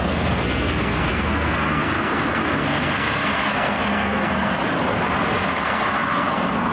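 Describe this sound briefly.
Road traffic: a heavy diesel truck and motorbikes driving past.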